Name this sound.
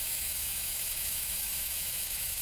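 spray can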